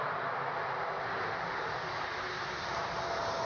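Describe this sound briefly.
High-speed electric trains on the line: a rising rush of noise as a train comes out of the tunnel and draws near.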